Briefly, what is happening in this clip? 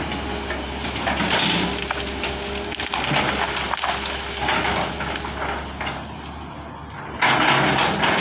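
Excavator working in thick brush: its diesel engine runs steadily underneath while the bucket tears and crushes vegetation, giving repeated crackling and snapping of branches and stems.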